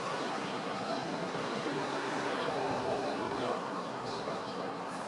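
Steady city street traffic noise, swelling a little around the middle, with short bird chirps heard over it several times.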